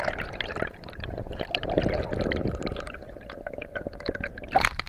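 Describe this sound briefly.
Water gurgling and sloshing around a waterproof camera as it moves under and above the surface of a rough sea.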